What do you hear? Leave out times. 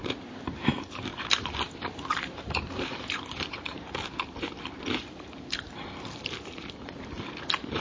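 Close-miked biting and chewing of sauce-coated fried chicken drumsticks, with frequent sharp crunches of the fried breading.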